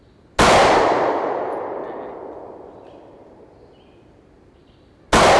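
Two shots from a Sig Sauer P365 9mm micro-compact pistol, one about half a second in and one near the end, each followed by a long echo that dies away over about three seconds.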